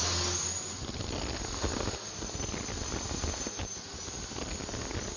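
Diesel engine of a loaded Mitsubishi Canter-type light dump truck running hard under load as the truck churns through deep mud, with a steady high whine above it.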